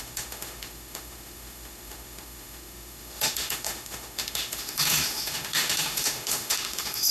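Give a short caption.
Two cats playing on a bed: faint rustling and soft patter of paws and bodies on the bedspread.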